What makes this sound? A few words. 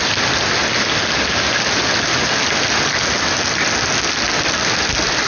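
rain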